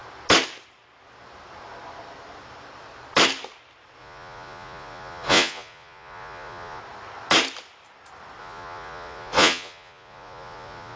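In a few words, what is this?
rifle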